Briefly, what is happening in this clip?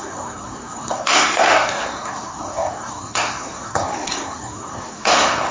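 Chickpea chaat being tossed and mixed in a plastic bowl.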